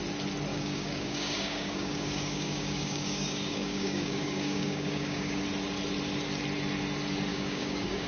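CNC milling machine cutting under flood coolant: a steady machine hum with the continuous hiss and splash of coolant spraying from several nozzles onto the work.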